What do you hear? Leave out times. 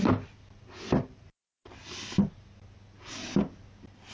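Books being set down one after another onto a stack and slid upright into a row on a shelf: a short slide.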